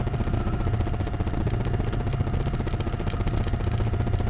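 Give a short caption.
Motorcycle engine running steadily at low road speed, heard through a camera mounted on the bike, a rapid even pulsing with a constant hum over it. The recording is of poor quality.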